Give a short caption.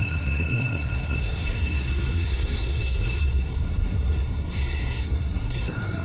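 Freight train with diesel locomotives rolling through a sharp curve: a low, steady rumble of engines and cars under a continuous high-pitched wheel flange squeal.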